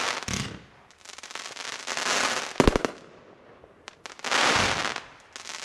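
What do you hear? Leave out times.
Pyrocentury Mad Dog, a 25-shot, 30 mm fanned crackling firework battery, firing.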